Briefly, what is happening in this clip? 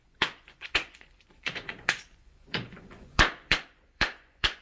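Steel hand hammer striking and splitting stone blocks into cobbles.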